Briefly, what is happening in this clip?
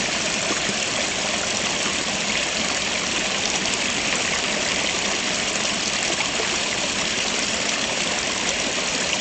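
Trail-camera forest sound: faint scattered ticks and rustles in dry leaf litter.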